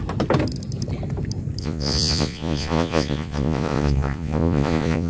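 Small fishing boat on choppy water: a steady low rumble of water against the hull, with scattered knocks and clicks and a brief hiss about two seconds in.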